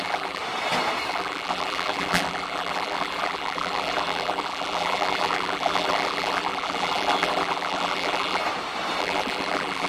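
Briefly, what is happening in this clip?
A level-crossing warning bell rings in a steady run of repeated dings.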